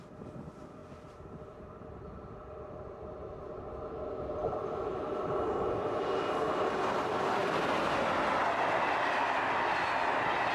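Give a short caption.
Electric locomotive hauling a passenger train approaches and passes, wheels running on the rails.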